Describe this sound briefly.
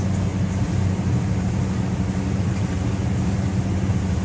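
Steady low mechanical hum and rumble of background noise.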